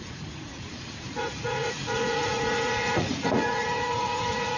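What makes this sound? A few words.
car horn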